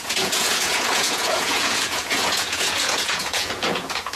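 Irregular rustling, tapping and small clicks of craft supplies being handled while a new Seal Plus adhesive tape runner is fetched.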